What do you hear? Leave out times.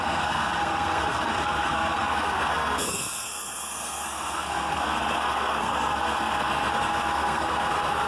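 International truck engine idling with its belt-driven A/C compressor running.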